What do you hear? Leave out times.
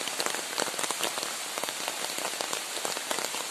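Steady rain falling on leafy garden shrubs and wet ground: an even hiss made of countless separate drop hits.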